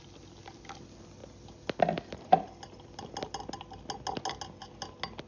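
Two clunks about one and a half seconds in, then a run of quick, light clinks of a metal utensil against a stainless mesh strainer and glass measuring jug while blended sorrel is strained of its pulp.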